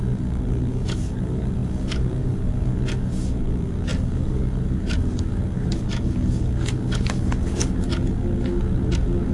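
A small stack of stiff photo prints being flicked through by hand: irregular small clicks and snaps of card, more frequent in the second half, over a steady low hum.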